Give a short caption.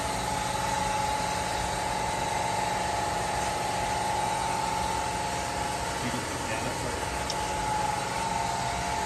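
Steady hum of powered-up machine-shop equipment: several steady tones over a low rumble.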